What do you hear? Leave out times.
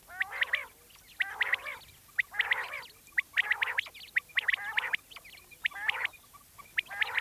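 Rain quail calling.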